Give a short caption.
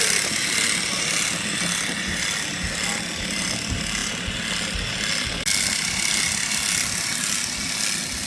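Motorized Thomas toy train running along its track: a steady mechanical whir with fine, rapid ticking.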